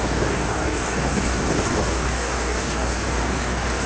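Deutz tractor's air-cooled diesel engine running steadily as the tractor drives along, heard close to the hood: a loud, even, harsh din over a constant low hum.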